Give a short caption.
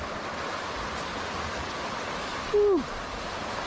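Rock Creek rushing steadily.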